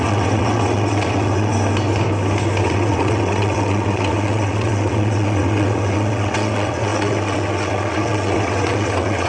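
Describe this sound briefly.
Electric meat grinder running steadily with a motor hum.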